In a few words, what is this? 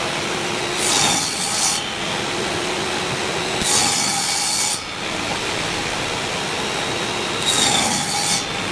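table saw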